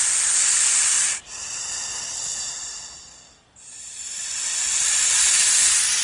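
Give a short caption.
Viper hissing.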